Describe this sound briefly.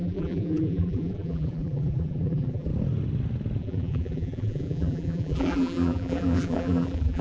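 Piranha P190 pit bike engine idling.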